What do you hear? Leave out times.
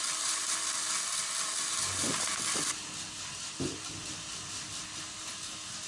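Plarail battery-powered toy Shinkansen trains running on plastic track.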